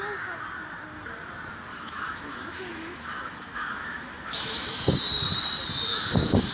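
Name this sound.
drone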